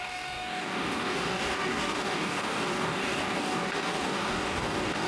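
Electric fan switched on, spinning up about a second in and then blowing steadily with an even rushing of air. Two faint clicks come near the middle and near the end.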